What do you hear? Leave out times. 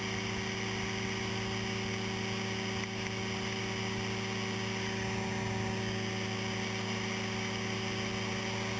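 Ultralight flying-boat trike's engine and propeller running steadily in cruising flight, loud and close.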